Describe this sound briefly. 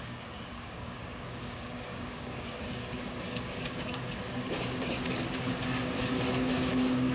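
A PKP class ET22 electric freight locomotive and its train of loaded open wagons approach and pass at close range.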